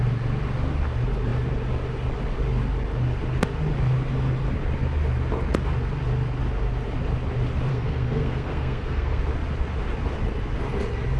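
Honda Transalp 750's parallel-twin engine running steadily as the motorcycle rides along, with road noise.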